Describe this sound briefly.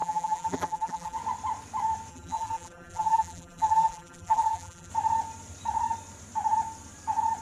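A bird calling.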